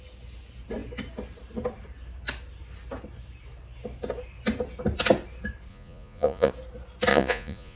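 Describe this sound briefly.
Hand tools clicking, knocking and scraping on a metal engine control module case as it is pried and unscrewed on a workbench: scattered sharp clicks at an uneven pace.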